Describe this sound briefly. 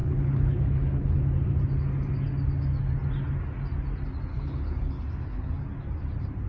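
Outdoor background.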